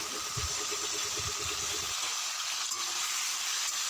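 Raw chicken pieces sizzling steadily in hot oil in a kadai as they start to fry.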